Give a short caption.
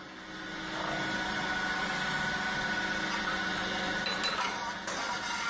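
Metal-spinning lathe running with a steady hum while a hand-held spinning bar rubs and scrapes against the whirling sheet-metal blank, pressing it into shape over the mandrel.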